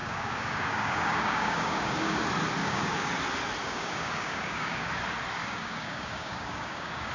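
Road traffic, a vehicle passing: a steady rushing noise that swells about one and a half to two and a half seconds in and then eases off.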